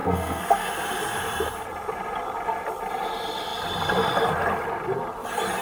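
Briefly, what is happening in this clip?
Scuba diver breathing through a regulator underwater.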